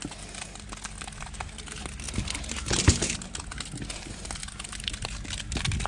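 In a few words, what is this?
footsteps in leaves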